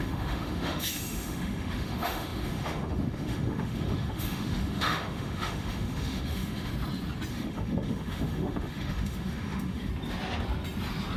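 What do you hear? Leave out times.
Freight train hopper wagons rolling past close by.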